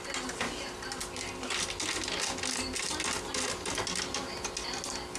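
Irregular light clicks and taps of a precision screwdriver working small screws and handling plastic laptop parts, coming thicker from about one and a half seconds in.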